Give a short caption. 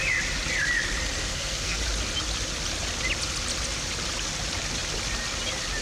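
Garden pond water trickling and splashing steadily.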